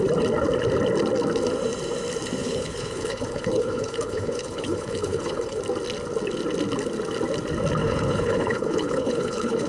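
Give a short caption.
Underwater sound of a scuba diver breathing through a regulator: bursts of exhaled bubbles swelling and fading several times over a steady watery hiss.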